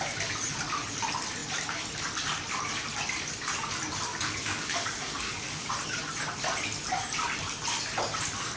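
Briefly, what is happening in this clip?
Water-running robot's legs slapping across the water surface, a dense, continuous spatter of small splashes.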